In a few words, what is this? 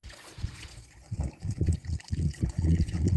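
pond water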